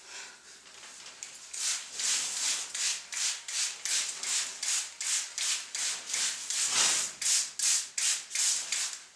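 Rhythmic rubbing strokes on paper laid over carved stone, as a sheet is worked into the engraving to make a rubbing: about three quick scrubbing strokes a second from about one and a half seconds in, with one longer, heavier stroke in the middle, stopping near the end.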